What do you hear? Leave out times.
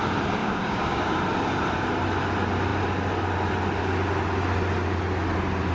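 Diesel engine of a biodiesel cog-railway locomotive running steadily with a low, even hum.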